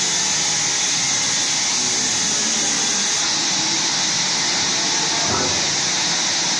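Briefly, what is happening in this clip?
Sawmill band saw running steadily with a loud, even hiss.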